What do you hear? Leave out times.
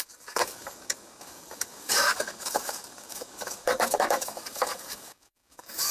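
Cordless drill boring into an old furniture panel, which breaks off.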